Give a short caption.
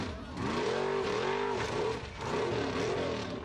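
Formula Offroad buggy's engine revving hard again and again as it claws up steep dirt banks. The pitch sweeps up and falls back in quick repeated surges, with short dips where the throttle is lifted.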